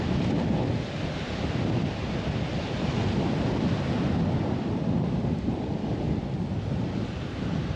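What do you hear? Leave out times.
Wind buffeting the microphone over surf breaking on a sandy beach, the rumble swelling and easing in gusts.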